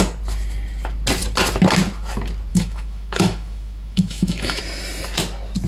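Oracle cards being drawn from the deck and laid down on a hard tabletop: a series of light taps and slaps of card on card and on the table, the loudest about one and a half seconds in.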